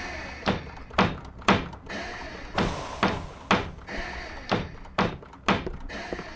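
A series of sharp knocks, about two a second, keeping an even beat.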